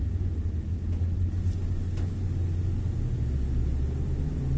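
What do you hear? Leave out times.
Car driving.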